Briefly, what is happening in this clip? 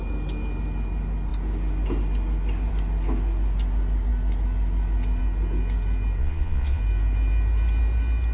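Reading and Northern diesel-electric locomotive rolling past at walking pace.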